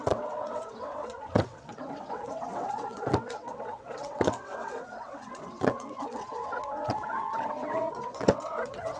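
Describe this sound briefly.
A flock of caged brown laying hens clucking throughout, many short calls overlapping.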